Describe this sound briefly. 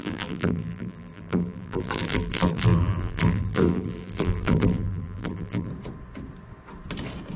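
Pliers and hands working the hose clamps and plastic drain hoses off a gas furnace's condensate trap: irregular clicks, knocks and plastic rattles.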